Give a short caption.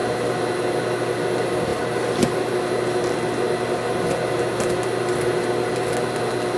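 Steady low room hum, with a few faint, scattered snips of scissors cutting knit fabric along a paper pattern.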